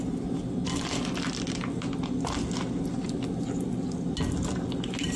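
A metal wire whisk stirring chocolate chunks into thick muffin batter in a glass bowl: soft, scattered scrapes and light clicks against the glass, over a steady low hum.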